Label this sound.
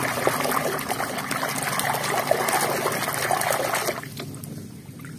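water splashing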